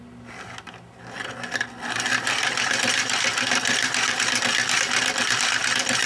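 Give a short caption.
3D-printed plastic star-wheel and stepped-slider mechanism: a few single clicks as it is turned by hand.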